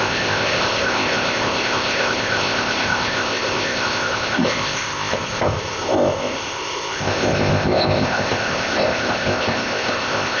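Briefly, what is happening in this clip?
Benchtop drill press motor running steadily as the bit cuts through aluminium plate.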